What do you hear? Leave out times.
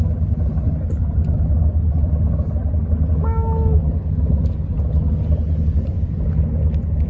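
A steady low engine rumble.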